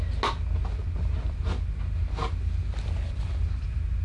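A steady low hum with three short rustling clicks, the loudest about half a second in.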